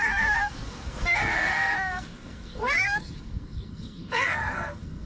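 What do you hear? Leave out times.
A ginger-and-white stray cat meowing loudly and repeatedly, about seven calls that bend up and down in pitch, begging for food.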